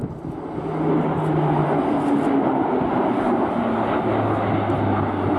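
Airbus A400M Atlas's four Europrop TP400 turboprop engines at display power, a loud steady drone of propeller and engine noise with humming propeller tones; a deeper hum takes over about four seconds in as the aircraft turns overhead.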